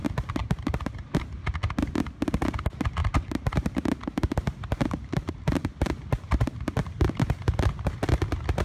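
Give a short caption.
Fireworks grand finale heard from close beneath: a dense, unbroken barrage of aerial shell bursts and mortar launches, so rapid that the reports run together into one loud, rumbling din.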